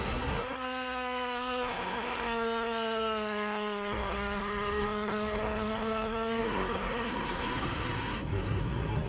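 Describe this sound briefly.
Modified mini stock dirt race car's engine heard from inside the car, running hard. Its pitch sinks as the driver eases off and climbs again as he gets back on the throttle, several times over.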